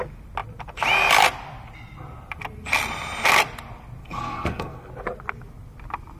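Red cordless power driver spinning coil hold-down bolts into the valve cover in two short runs, each about half a second long and starting with a rising whine as the motor spins up. A few light clicks follow.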